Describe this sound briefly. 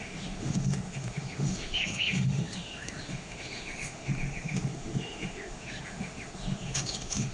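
Rustling and soft fluttering at a nest as a spotted dove feeds its downy squab. Rapid high ticking trills come in short runs throughout.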